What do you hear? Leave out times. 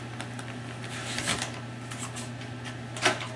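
Scattered light clicks and knocks of hard plastic as a MooSoo stick vacuum's wand sections and handheld body are handled, pulled apart and laid down, with the vacuum's motor off.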